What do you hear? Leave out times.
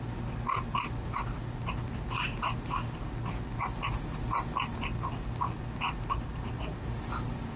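Brause Steno dip pen nib scratching across textured paper while writing Korean by hand: an irregular string of short, crisp scratches and ticks, one for each pen stroke, over a faint steady low hum.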